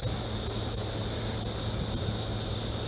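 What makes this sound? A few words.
train horn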